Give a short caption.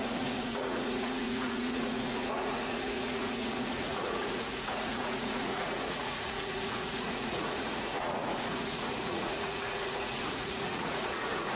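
Markem rotary golf-ball pad printer running.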